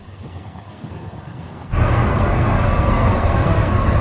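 TRAX light-rail train passing close by. It is faint at first, then from about halfway through it is a loud, steady rumble with a held mid-pitched tone.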